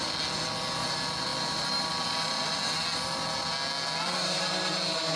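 A line of 50cc youth dirt bikes idling together at a race start, with several engines running at once. About four seconds in they rev up louder and higher as the start comes.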